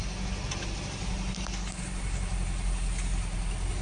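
Vehicle engine running with a steady low rumble, heard from inside the cab as the vehicle moves slowly and turns. There is a faint short click about one and a half seconds in.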